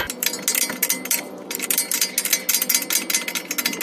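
A 19 mm ratcheting wrench clicking rapidly in quick runs as it is swung back and forth, backing off a steel ball joint nut.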